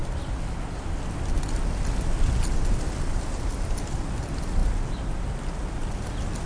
Tempelhofer Feld, Berlin, Deutschland - wind in poplar trees
Winter day, place revisited
(SD702, DPA4060)
Berlin, Germany, 28 February 2020